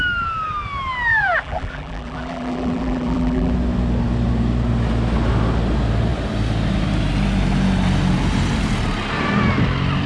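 A single siren whoop, a tone that jumps up and then slides down over about two seconds, from a beach patrol utility vehicle with a red light bar, followed by the vehicle's engine running steadily and growing louder as it drives along the water's edge.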